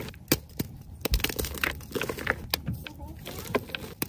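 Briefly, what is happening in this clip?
Soft mint-green and white gym chalk blocks crumbled and crushed by hand, an irregular run of crunches and crackles as the chunks break apart and are squeezed into powder.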